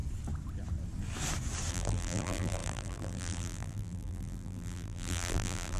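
Wind on the microphone and a rain jacket's fabric rustling against the chest-mounted camera, over a steady low hum, with three surges of hiss about two seconds apart.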